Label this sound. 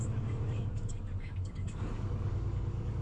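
truck engine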